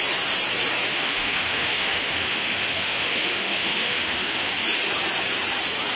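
Steady rush of water pouring from a ventilation opening and splashing onto a flooded floor, the building overwhelmed by a downpour.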